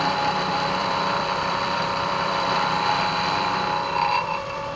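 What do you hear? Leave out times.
An end mill on a manual milling machine cutting aluminum: a steady spindle whine under a dense cutting noise while the table is hand-cranked through the cut.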